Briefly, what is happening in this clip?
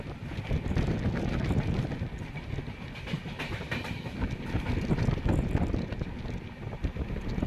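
Passenger train coach running at speed, its wheels clattering over rail joints and points, heard from an open coach doorway.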